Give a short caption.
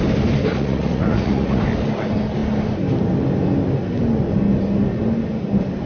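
Motor vehicle engine running over steady road noise, its pitch rising and falling several times as it speeds up and slows down.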